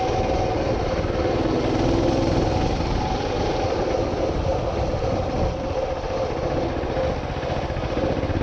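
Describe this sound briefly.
A small motor running steadily with a constant hum, mixed with wind and road noise from riding along a paved path.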